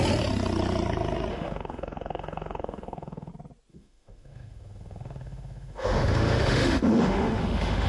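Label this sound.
lion and turkey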